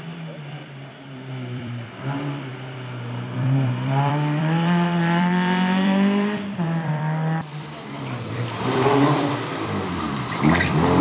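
Fiat Cinquecento rally car's engine at full throttle, its note climbing steadily with a brief dip at a gear change about seven seconds in. After an abrupt cut, another Cinquecento is heard revving up and down through a corner.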